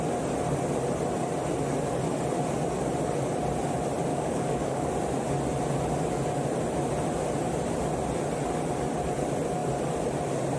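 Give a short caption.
Steady in-cockpit noise of an F/A-18 jet in formation flight: an even rush of airflow and engine noise with a constant mid-pitched tone running through it, unchanging throughout.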